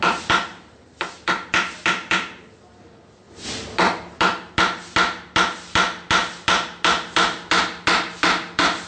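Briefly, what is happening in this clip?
Hammer driving nails into a laminated wooden board panel.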